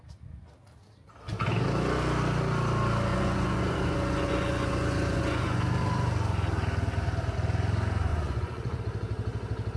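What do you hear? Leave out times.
Small engine running steadily and revving up and down a few times.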